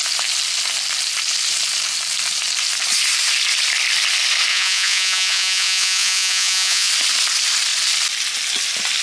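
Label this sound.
frying fish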